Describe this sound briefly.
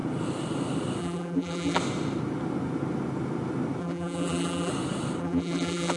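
A person breathing through the nose close to the microphone.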